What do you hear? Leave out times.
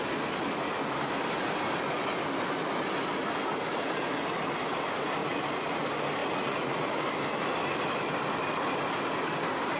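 Long CSX mixed freight train rolling past: a continuous, steady clatter and rumble of railcar wheels on the rails, with a faint high ringing from the wheels.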